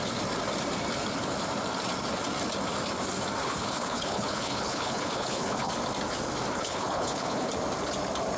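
Model steam locomotive running on a model railway: a steady motor whirr with the wheels clicking now and then over the rail joints.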